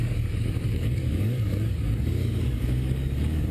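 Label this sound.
motorcycle engine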